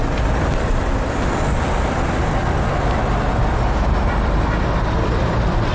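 Steady road traffic noise from a wide multi-lane city road, with cars and buses passing.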